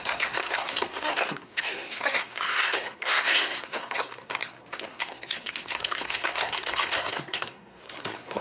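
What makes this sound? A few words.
balloon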